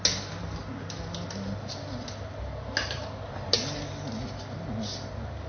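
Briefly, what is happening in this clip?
Light clinks and knocks of utensils against dishes and a pot, a handful of separate strikes.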